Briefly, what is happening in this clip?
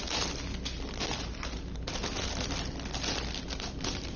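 Clear plastic bags crinkling as small packets of diamond-painting drills are handled and pulled out of a larger plastic bag.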